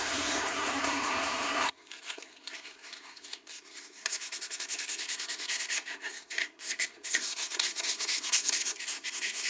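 Wood lathe motor running with a steady hum, cut off abruptly about one and a half seconds in. Then sandpaper is held by hand against the spinning plum-wood workpiece: a rough rubbing hiss, broken at first and steady from about halfway on.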